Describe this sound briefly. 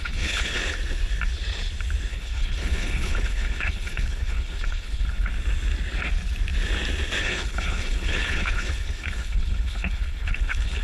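Wind rumbling on the microphone of an action camera moving downhill on skis.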